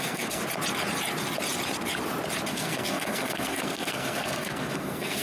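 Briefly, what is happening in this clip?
A stick stirring liquid epoxy resin in a plastic bucket, with a steady wet swishing dotted with many small clicks as it scrapes and taps the bucket's sides.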